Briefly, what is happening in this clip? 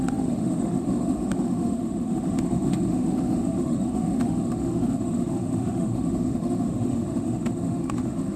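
Steady rush of wind and road noise on the microphone of a camera riding on a moving bicycle, with a few faint ticks.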